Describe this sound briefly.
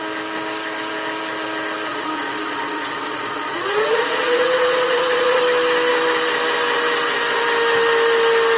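Cordless drill boring a pilot hole through a Kydex cheek rest into a rifle stock.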